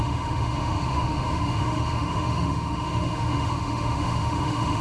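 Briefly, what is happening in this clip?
John Deere 9600 combine harvesting soybeans: engine and threshing machinery running steadily together. It is a loud, even drone with a constant whine on top.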